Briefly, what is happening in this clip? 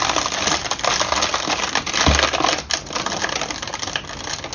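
A hand-cranked crankie scroll being wound along: continuous rattly clicking and crinkling of the paper scroll and its rollers.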